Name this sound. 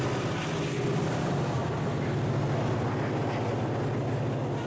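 train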